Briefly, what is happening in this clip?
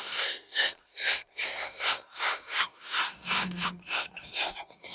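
Knife cutting back and forth through a piece of dense expanded polystyrene foam board.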